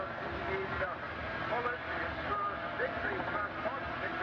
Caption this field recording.
500cc motorcycle race ... part one ... Starkeys ... Donington Park ... the race and all associated crowd noise etc ... Sony ECM 959 one point stereo mic to Sony Minidisk ...